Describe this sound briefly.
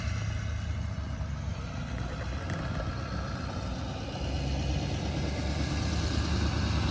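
A motor vehicle passing on the road.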